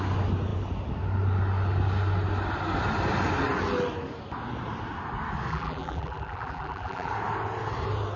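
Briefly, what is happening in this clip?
Highway traffic passing.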